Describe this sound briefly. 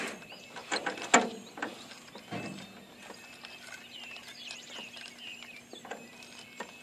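A fishing reel being cranked to retrieve the line, its gears clicking and ratcheting.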